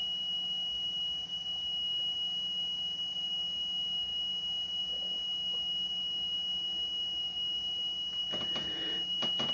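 A single steady high test tone played from a speed-test cassette on an Aiwa AD-F410 cassette deck, listened to for wow, flutter and slow running after a belt replacement. Near the end come a few clicks and knocks, and the tone stops.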